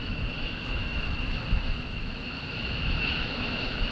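Jet aircraft engine whine, a steady high tone that swells slightly about three seconds in, over heavy wind noise on the microphone.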